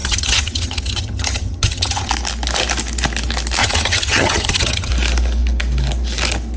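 Crinkling of a Topps Series One baseball card pack's foil-lined wrapper as it is handled and torn open: a dense run of crackles that thins out near the end.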